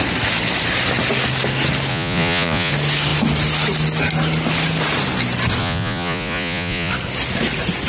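Shiba Inu dogs panting and moving about, with a few sharp scuffs and clicks of handling and paws.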